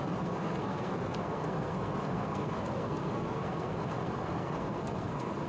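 Steady rumble of a vehicle in motion, heard from inside, with faint scattered ticks over it.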